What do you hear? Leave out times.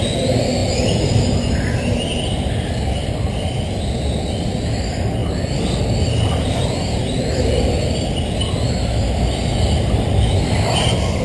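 Electric radio-controlled cars racing round a track, their motors whining in short glides that rise and fall in pitch as they speed up and slow down.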